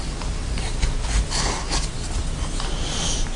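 Light scraping, rustling and small clicks of cardboard pieces being handled and slotted together: sweeper bars pushed into the slots of a cardboard wheel.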